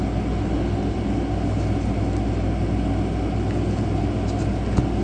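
Steady low background hum, with a faint tick about five seconds in.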